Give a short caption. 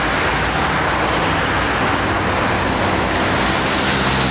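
A diesel locomotive hauling a coal train past.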